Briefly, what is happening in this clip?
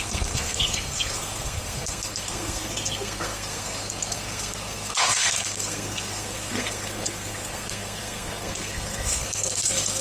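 Water running and splashing in several bursts.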